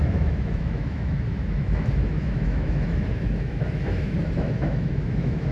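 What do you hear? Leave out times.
Moderus Alfa low-floor tram running along the track: a steady low rumble of wheels on rails, with a few short clicks.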